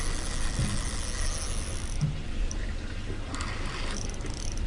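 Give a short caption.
ATC 4000H spinning reel's drag giving line to a hooked fish.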